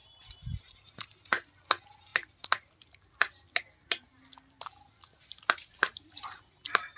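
Steel ladle clinking irregularly against a metal kadai while boiled tomatoes are stirred and mashed, with soft wet squelching. Near the end a rooster starts to crow.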